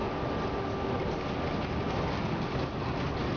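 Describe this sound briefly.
Inside a moving city transit bus: steady engine and road noise.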